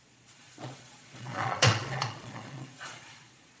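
Kitchen utensil handling at a frying pan: quiet scraping and rustling, with one sharp knock a little under two seconds in.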